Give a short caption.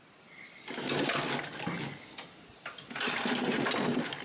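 16-shaft Harris table loom being worked by hand: scattered light clicks and taps as the weft is woven in.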